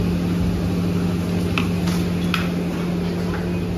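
A steady mechanical hum with an even rushing haze, like a running fan or motor, broken by two short light clicks about one and a half and two and a half seconds in.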